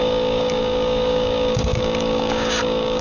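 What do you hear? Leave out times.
Steady electrical mains hum from the recording setup.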